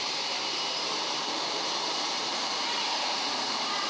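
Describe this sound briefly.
Jet airliner's engines running at taxi idle, a steady whooshing whine with faint high tones, as the Airbus A320-family jet rolls up to the gate.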